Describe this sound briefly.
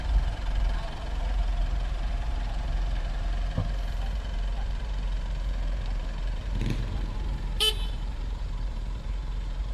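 Mitsubishi Triton pickup's engine starting with the clutch pressed and settling into a steady low idle.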